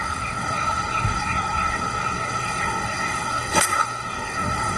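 Golf driver striking a teed ball: one sharp, short crack a little under four seconds in. Faint bird chirps come in the first couple of seconds.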